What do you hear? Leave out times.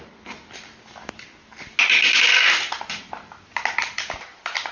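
Plastic Play-Doh tub lids being pried off and handled on a tabletop.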